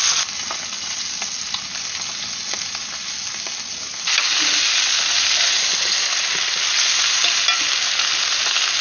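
Steak frying in a cast-iron skillet on a gas camp stove: a steady hissing sizzle. It eases slightly about half a second in and comes back up after a sharp click a little past four seconds; another short click comes near the end.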